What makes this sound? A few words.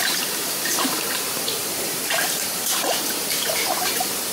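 footsteps in water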